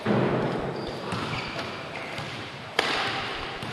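A badminton racket strikes a shuttlecock with one sharp crack about three seconds in. It rings out in the large, echoing sports hall over a steady background of play noise.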